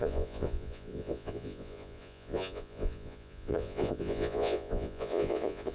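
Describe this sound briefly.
Footsteps crunching and scuffing on gritty sandstone, an irregular run of steps with sharp clicks from grit under the shoes.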